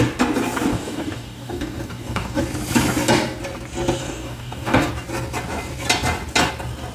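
Scattered small metallic clicks, taps and clinks from working a Phillips screwdriver on the screws of a cassette deck's sheet-metal case, with cloth rustling close by.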